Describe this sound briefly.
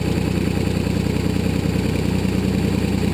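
A 1981 Ford 555 backhoe's engine running steadily at working throttle, heard from the operator's seat while the boom digs.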